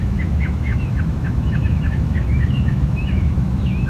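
A bird chirping faintly in the background, a quick run of short high chirps over a low steady rumble.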